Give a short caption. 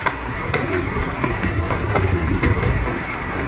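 The 1898 Hunslet quarry locomotive 'Covertcoat' running along 2-foot-gauge track, heard from on board: a steady rumble and clatter of the moving engine and its wheels on the rails.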